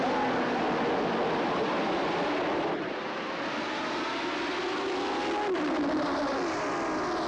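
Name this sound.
race car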